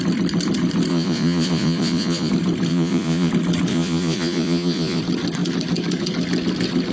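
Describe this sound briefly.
Small homemade solenoid engine running steadily, its plunger snapping in and out of the coil as the crank turns: a fast, even mechanical clatter of rapid clicks.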